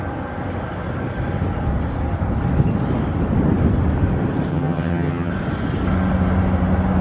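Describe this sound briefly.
Low steady hum of a passing chemical tanker's engine over a rumbling noise.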